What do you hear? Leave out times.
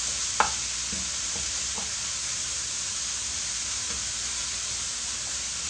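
Chopped onion frying in ghee with garlic in a wok, a steady sizzle. A wooden spoon stirs and scrapes it, with short taps against the pan now and then.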